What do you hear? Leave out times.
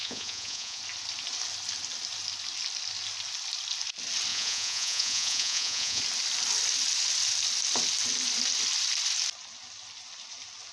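Two sharp clinks of a metal spoon against a bowl.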